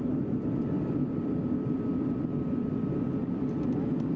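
Steady cabin noise inside an Airbus A320 airliner in flight on its descent: an even rumble of the jet engines and the air rushing past the fuselage, with a faint steady high whine over it.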